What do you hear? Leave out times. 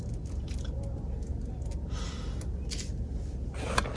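Low, steady rumble of a 2020 Chevy Malibu LT heard from inside its cabin as it creeps along in a queue of cars.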